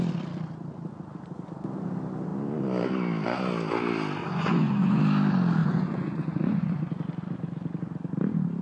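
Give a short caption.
Motocross dirt bike engine revving in repeated surges, its pitch climbing and falling as the rider hits the jump and goes airborne. There are several sharp revs.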